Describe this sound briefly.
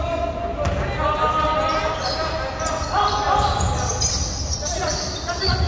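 Basketball dribbled on a hardwood gym floor, with the voices of players and spectators echoing in the large gymnasium.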